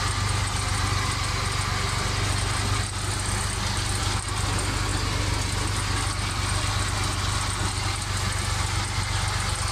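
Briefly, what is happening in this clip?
IMT 539 tractor's three-cylinder diesel engine running steadily at working speed, heard from inside the cab while it drives through a hay meadow with a Kuhn implement.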